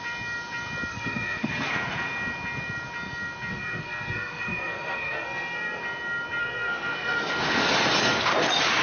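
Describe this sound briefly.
Freight cars rolling past on the rails with clicking wheels, under several steady high-pitched tones.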